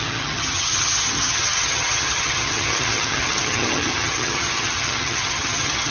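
Cubes of duck blood sizzling in hot oil in a wok after being tipped in from a steel bowl, the hiss of the frying rising about half a second in, with a spatula moving them around. A steady low hum runs underneath.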